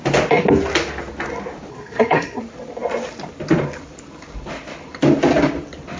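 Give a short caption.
Plastic water bottle being handled and drunk from, with scattered small clicks and knocks.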